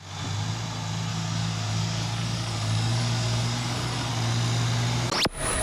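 An engine running steadily with a low hum. About five seconds in it cuts off abruptly and a short, loud, harsh burst of other sound follows.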